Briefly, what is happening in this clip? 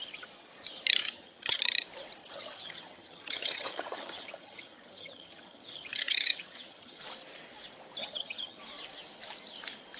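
Garganey calling.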